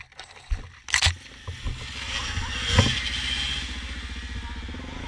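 Small off-road motorbike engine running through a deep muddy puddle, with water splashing. The sound is muffled and drops away for about a second near the start, and there is a splash about three seconds in. After that the engine runs steadily.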